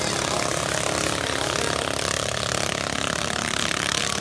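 Racing flat boat's engine running hard at speed, a loud, steady drone.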